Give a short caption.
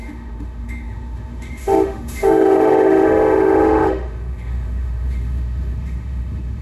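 Freight train cars rolling past close by with a steady low rumble. Over it a diesel locomotive horn sounds in several blasts.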